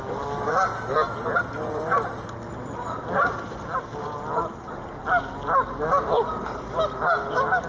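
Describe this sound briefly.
A group of Canada geese honking.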